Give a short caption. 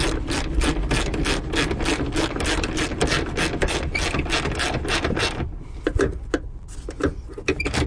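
Ratchet wrench with a 14 mm socket clicking rapidly and evenly as it tightens a seat belt anchor bolt.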